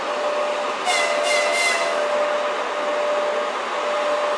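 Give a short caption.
EP1M electric locomotive's cooling fans and traction equipment running with a steady rushing hum and a constant whine as it creeps up to couple onto a passenger coach.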